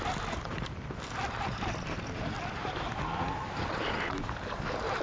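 Rustling and a few sharp knocks of a handheld camera being handled.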